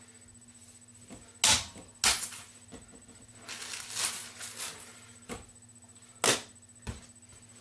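Hard objects knocking and clattering: two loud knocks close together about two seconds in, then another pair about six and a half seconds in, with softer rattling between and a steady low hum underneath.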